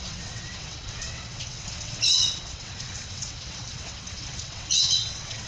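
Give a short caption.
Steady rain falling.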